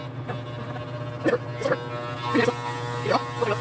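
Corded electric hair clippers buzzing steadily while shaving hair off a head, with short bursts of noise about every second as the blades pass through the hair.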